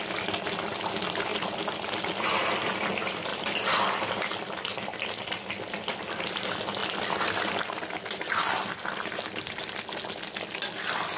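Meat and potato curry simmering in its gravy in a steel kadai on a gas flame, with a steady crackle and hiss, while a ladle stirs through the thick gravy; the sound swells now and then. The curry is at its last stage, with the coriander leaves just added.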